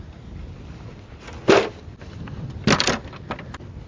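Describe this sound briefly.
Metal-framed folding camp table being unlatched from its carry case and unfolded.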